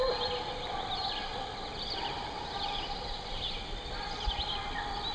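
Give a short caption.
Distant English hounds baying on a bear track.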